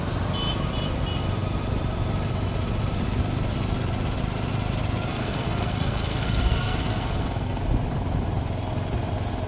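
Steady street traffic: auto-rickshaw and motorcycle engines running on a road, with brief faint high tones about half a second in and again near the end.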